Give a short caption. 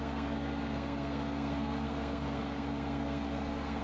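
Caterpillar C7 six-cylinder diesel of a Sandvik DX680 crawler drill rig running steadily at constant speed, driving the hydraulics while the drill boom is moved.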